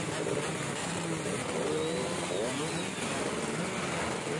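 Several two-stroke underbone racing motorcycles running together in a dense, loud din, their engines blipped so that the pitches rise and fall over one another.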